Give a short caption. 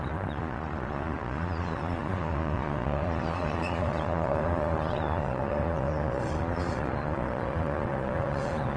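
Steady outdoor background noise with a distant drone that slowly falls in pitch, and scattered faint high chirps.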